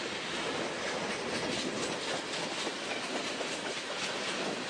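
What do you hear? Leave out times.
Freight train cars rolling past at close range: a steady rumble of steel wheels on rail with clickety-clack over the rail joints and a faint high wheel squeal now and then.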